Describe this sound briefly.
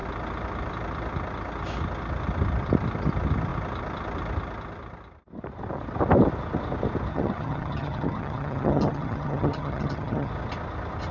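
Mercedes-Benz Actros tractor unit's diesel engine idling steadily while the trailer's air and electrical lines are coupled.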